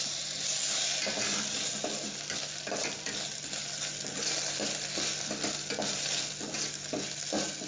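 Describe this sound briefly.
Onions, green chillies and ginger-garlic paste sizzling in hot oil in a steel pot, with a steel spatula scraping and clinking against the pot as it is stirred.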